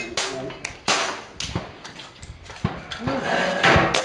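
Air rifle shot about a second in: a sharp crack with a short ringing tail. Softer knocks follow, and another sharp crack comes near the end.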